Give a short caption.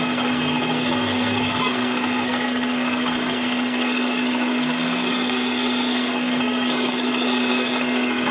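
Metal lathe running with its tool bit turning down a steel brake caliper pin, a worn undersize pin being brought back to size. A steady machine hum under cutting noise.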